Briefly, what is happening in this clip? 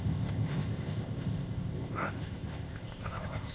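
Steady, high-pitched drone of insects, with a few short high calls that slide down in pitch.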